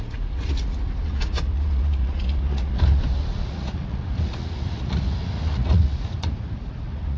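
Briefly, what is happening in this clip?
Steady low rumble inside a vehicle cab.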